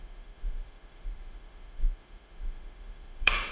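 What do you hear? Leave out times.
Deep thuds of footsteps and handling on the filmer's camera.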